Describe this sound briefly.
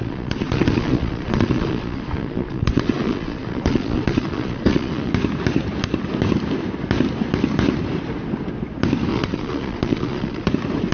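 Aerial fireworks display going off.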